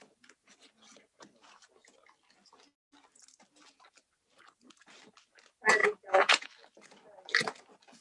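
Cardboard and paper packaging being opened by hand and with scissors: faint steady rustling, crinkling and snipping. A little past the middle come a few short, much louder rips of packaging, and one more about a second later.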